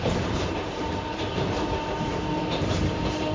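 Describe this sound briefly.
Train running, heard as from inside the carriage: a steady rumble with the clickety-clack of wheels on rail joints.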